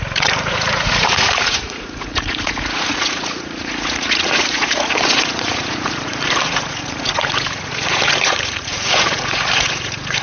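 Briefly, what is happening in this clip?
Hands scooping and churning thick wet mud and muddy water, making irregular squelches, slaps and splashes.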